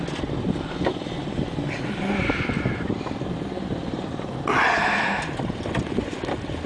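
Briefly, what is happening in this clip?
Steady rumble of wind and lake water around a small aluminium boat.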